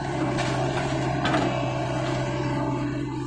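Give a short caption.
Sany excavator's diesel engine running steadily at work, with several short sharp cracks of wood.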